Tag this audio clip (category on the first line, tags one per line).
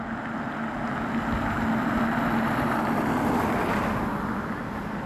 Sound effects > Vehicles
passing-by
studded-tires